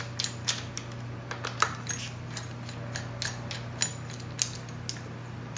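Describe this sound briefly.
Hex key turning and loosening the bolts of a billet thrust-setting tool on a Duramax engine block: irregular sharp metal clicks and ticks.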